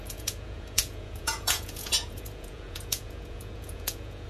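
Scattered light clinks and ticks of a metal spoon on a hot, oiled iron tawa as the oil is spread, over a steady low hum.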